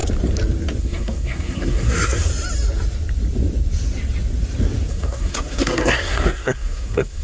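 Low steady rumble of an idling safari vehicle's engine, with a few short clicks or knocks near the end.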